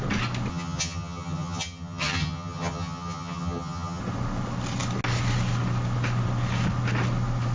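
Rolled paper and a paper model being handled: scattered short crinkles and taps as a paper ring is pushed into place in a paper rifle stock, with a longer rustle near the end. A steady low hum sits underneath.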